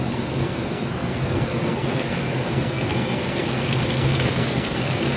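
Flour-coated oyster mushrooms deep-frying in very hot oil, a steady, even crackling sizzle.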